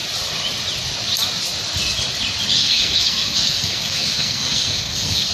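Birds chirping faintly, with a quick run of chirps about two and a half seconds in, over a low rumble.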